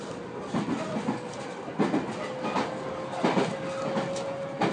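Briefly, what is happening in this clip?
Interior sound of a 213 series electric train rolling slowly over rail joints.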